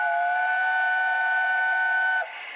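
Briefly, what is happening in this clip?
Whistle of LNER A1 Pacific steam locomotive No. 60163 Tornado.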